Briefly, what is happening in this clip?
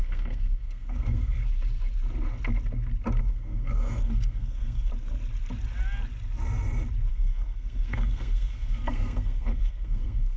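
Musto Skiff sailing dinghy under way, heard through the boat-mounted camera's microphone: a heavy, steady wind rumble with dense splashing and knocking from water against the hull.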